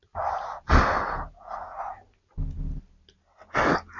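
A woman's breathy sighs and exhales while eating, three in the first two seconds, then a short low thump and another breath just before she takes a mouthful.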